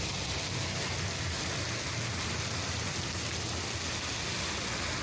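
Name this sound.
rain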